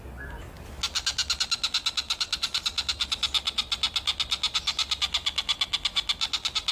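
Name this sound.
dollarbird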